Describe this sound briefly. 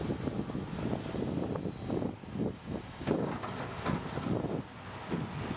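Liebherr R 926 crawler excavator running, its diesel engine and hydraulics working under load.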